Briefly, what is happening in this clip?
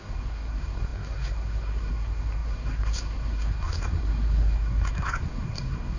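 Scattered sharp clicks from a computer mouse and keyboard, irregular and a dozen or so in all, over a low steady hum.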